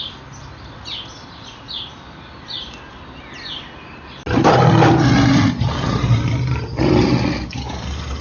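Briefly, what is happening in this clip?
A lion roaring.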